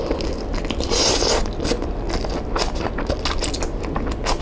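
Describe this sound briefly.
Mukbang eating sounds: a person biting and chewing deep-fried crispy pata (pork knuckle), with many irregular crisp crunches and crackles.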